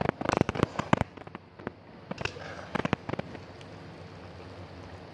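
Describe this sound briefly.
Steel spoon clattering and scraping in a wok as fried egg balls are stirred into the sauce, sharp clicks and knocks coming in clusters over a steady low hum.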